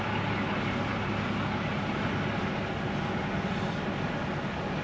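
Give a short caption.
Motorhome engine running at low speed, a steady low drone.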